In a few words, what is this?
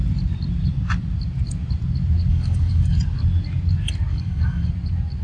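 insect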